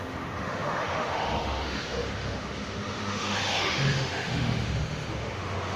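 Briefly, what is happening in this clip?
Highway traffic going past: vehicle engines and tyres swell and fade a few times over a steady low drone.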